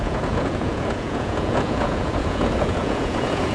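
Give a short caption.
Steady rumble of a moving motorbike, with road noise and wind buffeting the microphone.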